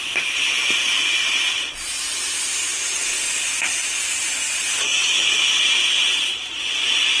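Two sub-ohm vapes, a rebuildable dripper and a tank, fired for long draws of thick 80/20 VG e-liquid, then big clouds exhaled: a steady hiss of vaping and breath, in two long stretches with a weaker patch in the middle. Two short clicks, the sharper one about four seconds in.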